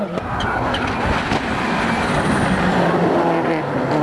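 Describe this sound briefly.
Subaru Impreza WRC rally car's turbocharged flat-four engine at full racing revs, its pitch climbing and dropping again and again through gear changes as the car drives a tarmac stage.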